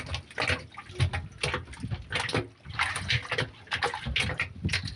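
Water splashing and sloshing in a wooden boat's flooded fish hold as freshly caught fish thrash in it, with quick irregular splashes and knocks several times a second.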